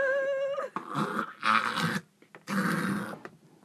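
A person's voice holding one high, steady note for about a second, then several harsh, raspy coughing and spluttering bursts: the throat reacting to a dry mouthful of ground cinnamon.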